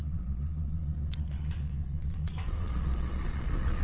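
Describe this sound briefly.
A vehicle engine idling steadily while a steel chain and padlock on a metal gate rattle and clank as they are handled.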